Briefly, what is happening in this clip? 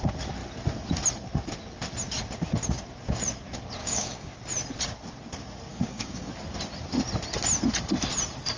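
A horse's hoofbeats on a sand arena as it canters in a circle on a longe line.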